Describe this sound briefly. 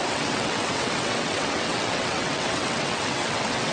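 Loud, steady rush of the Probiy waterfall and the Prut river's rapids, water pouring over rock ledges.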